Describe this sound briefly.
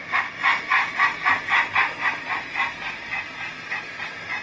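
Zimo MX645R sound decoder in a 7mm-scale Ivatt 2MT model locomotive, playing a Digitrains 4MT steam sound project through its twin speakers.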